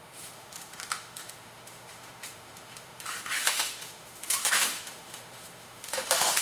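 Plastic wrapping being cut and pulled off an aluminum storm-panel track: a few light clicks, then three bursts of crinkling plastic in the second half.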